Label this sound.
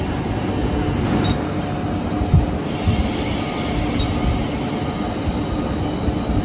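train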